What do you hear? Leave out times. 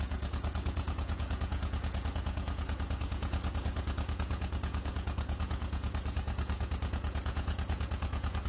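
1954 John Deere 40's two-cylinder engine starting from cold.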